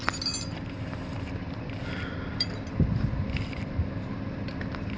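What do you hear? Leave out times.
Crane engine running steadily.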